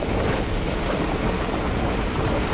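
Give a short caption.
Jeep Wrangler driving slowly over a rough dirt trail: a steady low rumble of engine and tyres on gravel, with wind buffeting the microphone.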